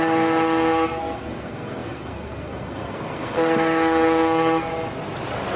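Ship's horn sounding two long blasts, each a little over a second, about four seconds apart.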